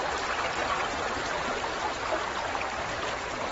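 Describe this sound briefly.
Small stream running over rocks: a steady, even rush of water dotted with many tiny splashes.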